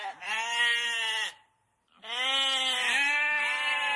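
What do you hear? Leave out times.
Goat bleating in bouts: a pair of short bleats.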